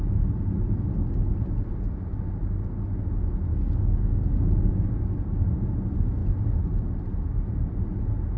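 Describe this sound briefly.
Low, steady rumble of a car heard from inside the cabin: engine and road noise with no other sound on top.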